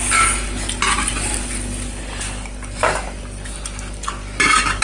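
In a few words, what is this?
cutlery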